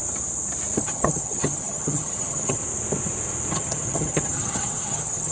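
Steady high-pitched cricket chorus, with the low hum of honeybees from the open top-bar hive beneath it. A few light wooden knocks and scrapes in the first half as the hive's top boards are handled and slid aside.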